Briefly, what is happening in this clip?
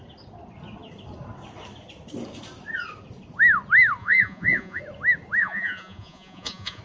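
Scaly-breasted munia (bondol peking) singing among soft high chirps.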